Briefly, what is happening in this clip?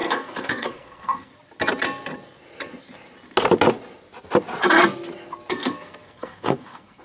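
A large C-clamp being cranked down by hand to compress the heavy-duty spring on a Yamaha G16 golf cart's secondary clutch.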